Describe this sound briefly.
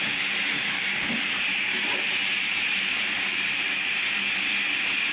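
Water running and spreading across a flat surface, a constant hiss with a faint low hum beneath it.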